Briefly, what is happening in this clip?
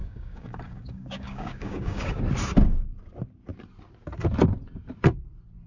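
A car door and its interior trim being handled: door clicks and knocks, a stretch of rustling that ends in a loud thunk.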